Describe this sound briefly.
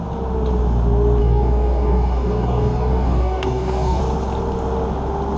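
New Holland L230 skid steer's diesel engine running steadily, with its reverse alarm beeping in several runs as the machine backs up. A few sharp knocks come through along the way.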